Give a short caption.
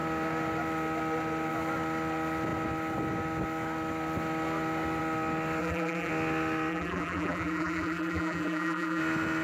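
A speedboat's outboard motor running flat out at a constant speed, one unchanging drone, over the rush of water and spray along the hull.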